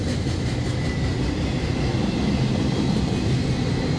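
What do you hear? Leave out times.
Freight train passing close by at speed: a steady, loud rumble and rattle of open-top gondola cars rolling over the rails.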